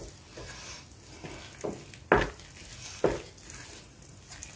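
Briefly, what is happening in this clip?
A wooden spoon stirring flour into a wet dough mixture in a bowl: soft scraping with irregular knocks of the spoon against the bowl.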